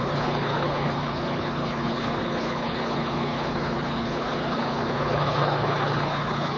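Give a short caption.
Troy-Bilt 2800 PSI gas pressure washer running steadily, its 190cc OHV engine humming under load with the hiss of the high-pressure water jet spraying against the door.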